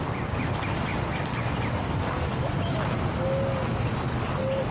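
Birds calling: a few short, steady whistled notes from about two and a half seconds in, and two brief high chirps near the end, over a low rumble of wind on the microphone.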